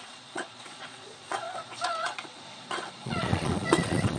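Steel open-end wrenches clicking against the bolts of a salon chair's seat plate as they are tightened, with a few short bird calls in the background. A steady rushing noise starts about three seconds in and is louder than the rest.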